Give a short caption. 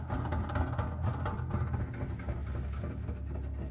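Tractor engine running steadily while it pulls a tow-behind garlic harvester, with a fast, dense clatter from the digger's conveyor as it lifts garlic plants from the soil.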